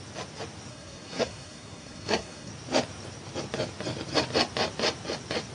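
Palette knife dabbing and scraping oil paint onto the canvas: faint short scratchy strokes, a few scattered ones at first, then a quicker run of about four a second in the second half.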